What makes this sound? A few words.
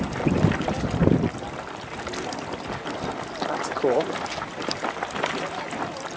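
geyser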